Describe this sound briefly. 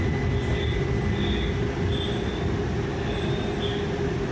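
Steady low running rumble inside a moving Brookville Liberty streetcar.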